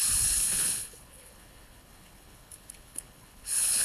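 Breath blown hard through a drinking straw onto wet watercolour paint, pushing the drops across the paper into streaks. Two puffs of rushing air, about a second each: one at the start and one near the end.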